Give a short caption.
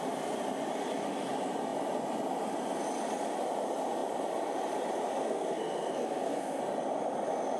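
Four Kuznetsov NK-86 turbofans of an Ilyushin Il-86VKP running at takeoff power: a loud, steady roar with several thin high whines above it.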